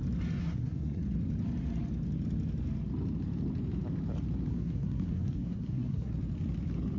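Can-Am Renegade XMR 1000R's V-twin engine idling steadily while the ATV sits in deep mud.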